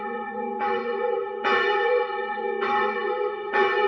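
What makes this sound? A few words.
church bell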